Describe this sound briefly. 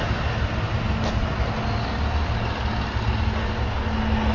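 Steady low rumble and hum of motor traffic.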